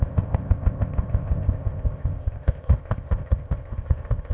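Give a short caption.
Lanz Bulldog tractor's single-cylinder two-stroke hot-bulb engine running with a steady, even beat of exhaust pulses as the tractor drives slowly along.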